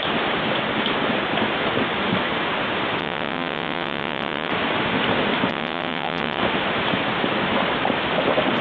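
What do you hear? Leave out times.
Steady hiss with many small scattered ticks and clicks.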